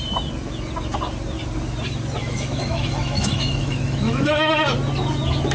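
A goat bleats once, a short quavering call about four seconds in, over faint high chirping and a steady low hum.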